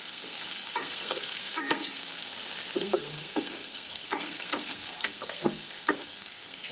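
Shrimp sizzling on the hot grill grate of a Ninja Foodi Grill as they are turned over with tongs, with frequent clicks and taps of the tongs against the grate and pot.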